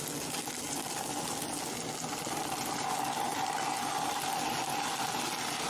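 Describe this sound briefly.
A tortilla frying in butter in a hot stainless steel pan.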